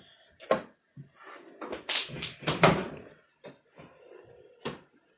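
A steel Husky tool-chest drawer pulled open, with scattered knocks and clunks of handling, loudest in a cluster about two to three seconds in, and a sharp click near five seconds.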